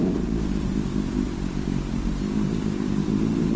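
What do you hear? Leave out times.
Kawasaki ZX-6R sport bike's inline-four engine running, out of sight.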